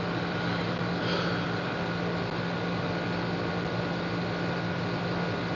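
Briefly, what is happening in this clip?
Steady low hum and hiss of room background noise, with a constant low tone underneath.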